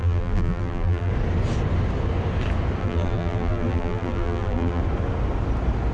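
Diesel buses idling at close range: a steady low engine rumble with a faint hum. Twice, about a second apart, there is a short hiss.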